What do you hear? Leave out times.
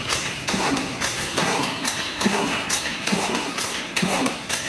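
Old stationary engines running in an engine hall.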